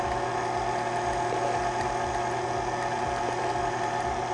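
Electric mixer motor running steadily as it beats a cake batter.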